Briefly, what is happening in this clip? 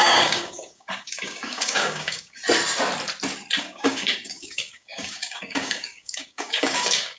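Wet eating sounds of two people eating rice and chicken curry with their hands: squelching as rice is mixed and lifted, chewing and mouth smacks, with light clicks of fingers on steel plates.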